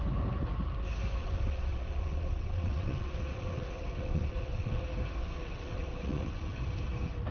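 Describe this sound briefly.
Riding noise from a bicycle on the move: wind on the microphone and tyre noise, with a faint steady hum.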